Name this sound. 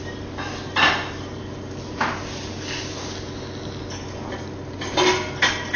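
clinks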